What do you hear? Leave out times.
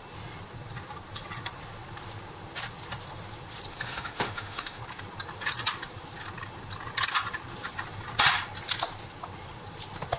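Irregular small clicks and taps of gloved hands handling hard plastic and metal toy truck parts, a cab and chassis, on a work mat.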